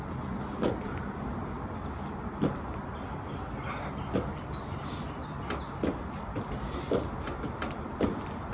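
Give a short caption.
Sneakers landing on a wooden deck during jumping jacks and jump exercises.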